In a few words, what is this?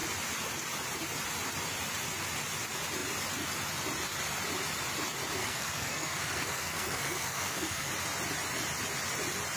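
rain and floodwater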